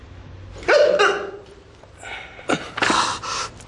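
A man's pained cry about a second in, followed by heavy, ragged gasps and panting breaths: the sounds of a man in agony.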